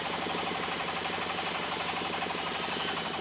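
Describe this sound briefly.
Large belt-driven vertical band saw running and cutting lengthwise through a big log: a loud, steady mechanical din with a constant high whine.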